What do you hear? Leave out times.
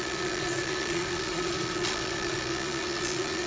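Steady equipment hum with one constant low tone, and a few faint, sharp ticks spread through it as the AMSCO Eagle autoclave's manual door handwheel is turned to lock the door.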